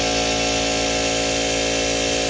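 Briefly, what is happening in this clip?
Gravity-feed paint spray gun hissing steadily as it lays on a first light coat of single-stage paint.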